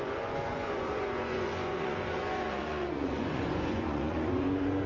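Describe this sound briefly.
Several demolition derby trucks' engines revving together, each pitch swooping up and down as they accelerate and back off between hits.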